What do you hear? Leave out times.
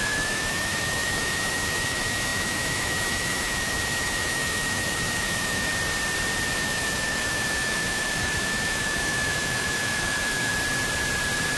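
Steady hiss of cabin noise inside a Symphony light aircraft on final approach.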